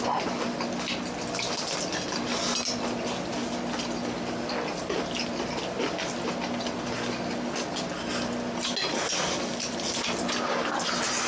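Eating at a table: scattered clicks and light clinks of plates and hands picking at fried chicken, with chewing, and a hissing slurp of noodles near the end.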